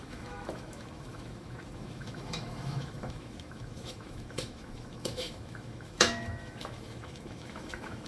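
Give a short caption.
Kitchen clatter.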